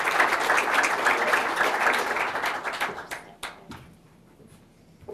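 Audience applauding, a dense patter of many hands clapping that dies away about two and a half seconds in, leaving a few last scattered claps.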